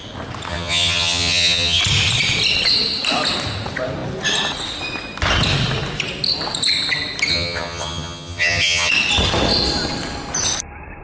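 Table tennis ball clicking off bats and table during a rally, ringing in a large sports hall, with voices and play from other tables around it.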